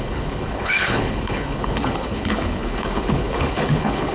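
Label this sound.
cat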